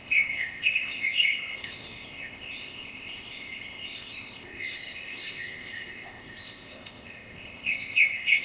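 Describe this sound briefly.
Songbirds singing and chirping.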